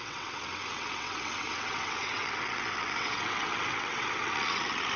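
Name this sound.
tractor engine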